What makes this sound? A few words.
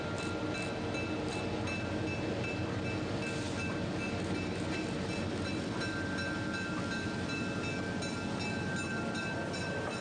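diesel locomotive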